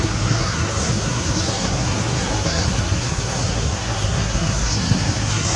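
Steady low outdoor background rumble, with faint short high chirps roughly once a second.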